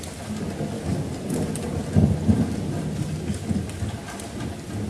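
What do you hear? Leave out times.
Rolling thunder over steady rain on a metal roof.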